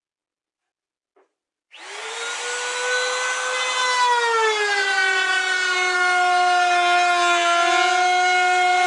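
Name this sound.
router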